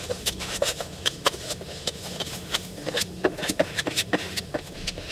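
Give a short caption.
Plastic spreader mixing fairing compound on a board and spreading it onto a fiberglass transom: faint, scattered scrapes and clicks throughout.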